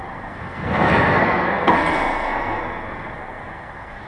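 A short rush of noise, then a single sharp knock that rings in the squash court, about two seconds in.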